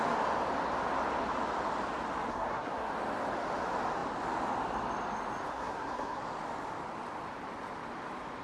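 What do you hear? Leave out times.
Steady traffic noise from a busy city street.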